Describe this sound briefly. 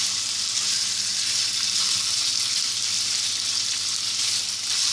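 Bone-in beef short ribs sizzling steadily in hot oil in a non-stick pan, moved about now and then with a silicone spatula. A steady low hum runs underneath.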